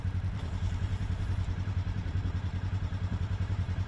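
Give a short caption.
A motor vehicle's engine running steadily with a fast, even throb.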